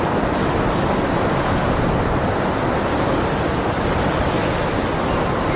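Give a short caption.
Steady rushing noise, heaviest in the low and middle range, with no distinct sounds standing out from it.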